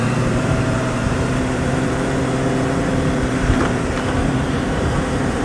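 Open safari game-viewing vehicle's engine running steadily under way at speed on a rough dirt track, with road rumble and two short knocks from the bumps.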